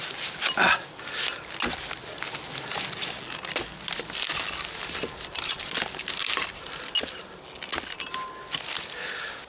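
A thin-bladed Rinaldi axe chopping into the end of a birch log to split it: a series of sharp, dry wooden chops at uneven intervals, roughly one every second or two. The birch splits stringy, and a long slab of it comes away.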